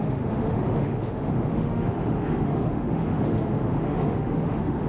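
Steady roar of cabin noise inside an Airbus A350-1000 airliner in flight: engine and airflow noise, deepest in the low end, with a few faint light clicks over it.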